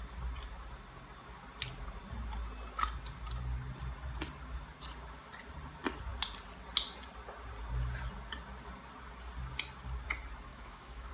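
Scattered sharp clicks and crackles of dried danggit fish being pulled apart by hand and chewed, a dozen or so irregular snaps with short pauses between.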